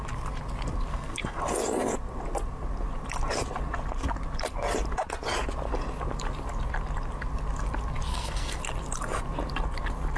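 A person chewing food close to a clip-on microphone: a run of wet mouth clicks and smacks, with a louder noisy smear about one and a half seconds in. A steady low hum runs underneath.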